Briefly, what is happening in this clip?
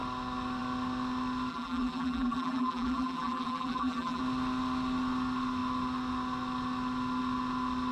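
Electric motor and propeller of a ParkZone Radian Pro model glider running at steady climbing power, heard from a camera on the plane.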